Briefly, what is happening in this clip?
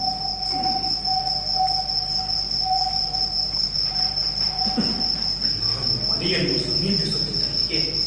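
Steady, high-pitched chirring of crickets, with faint held mid-pitched tones coming and going and a few short, soft low sounds.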